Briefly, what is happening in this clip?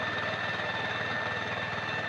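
Two-wheel walking tractor (power tiller) engine running steadily under load with a rapid, even chugging beat as it drags a leveling board through the flooded paddy, growing slightly fainter as it pulls away.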